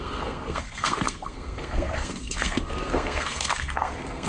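Footsteps wading through shallow, mucky stream water: a run of irregular splashes.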